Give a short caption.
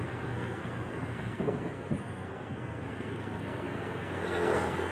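Road traffic heard from a moving motorcycle: the bike's engine and the surrounding cars and motorcycles running in slow traffic, a steady mix of engine and road noise.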